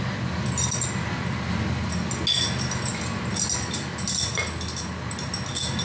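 Glass and metal bangles clinking and jingling on the wrists several times, in short spells, while dough is rolled out with a wooden rolling pin on a board. A low steady rumble runs underneath.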